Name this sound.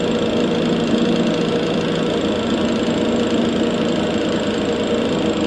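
machine hum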